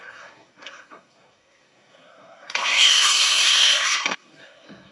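Handheld circular saw spinning up and cutting through a wooden board for about a second and a half, then cutting off sharply. Chickens cluck in the background before the cut.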